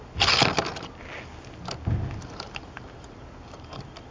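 Short clatter of a die-cast toy car being handled and set down on a plastic track about half a second in, then a duller thump about two seconds in and a few faint ticks.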